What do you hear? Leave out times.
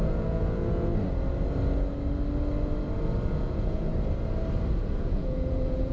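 MTM-tuned Audi RS5's 2.9-litre twin-turbo V6 under hard acceleration at high speed. A low rush of road and wind noise comes first.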